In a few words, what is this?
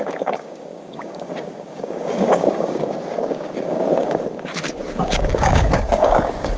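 water splashing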